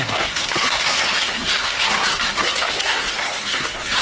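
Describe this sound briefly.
Water splashing and sloshing as a long-handled landing net is worked through the water inside a bamboo fish trap, with fish thrashing in the net, an irregular run of splashes.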